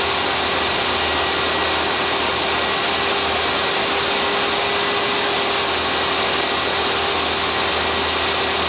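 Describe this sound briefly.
DeWalt jobsite table saw running steadily with a dust-extraction vacuum attached, cutting 3/4-inch plywood.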